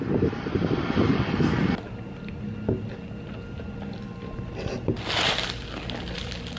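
Wind buffeting the microphone for about two seconds, then it cuts to quiet room tone. Near the end comes a click and a short crinkle of a plastic bag wrapped around a snack being eaten.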